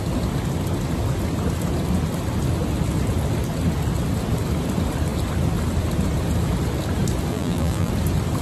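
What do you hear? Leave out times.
Steady rush of water spilling over a rock ledge into a river pool.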